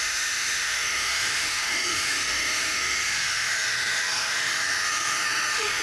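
Braun MGK3220 cordless trimmer with its narrow trimmer head buzzing steadily as it is run over the scalp, cutting short hair.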